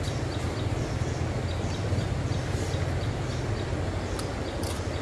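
Outdoor rural ambience: a steady low hum with faint, repeated high bird-like chirps. Near the end an animal's call begins, falling in pitch.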